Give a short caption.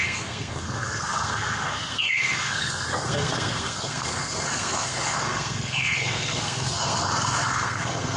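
Outdoor ambience with birds.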